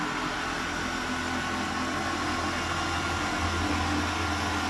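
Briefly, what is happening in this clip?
Handheld machine polisher with a green foam pad running steadily under load, cutting compound into soft car paint on a first correction pass.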